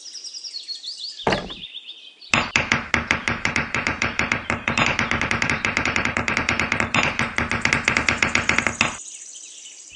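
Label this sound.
wooden post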